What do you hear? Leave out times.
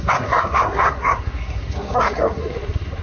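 Dogo Argentino barking.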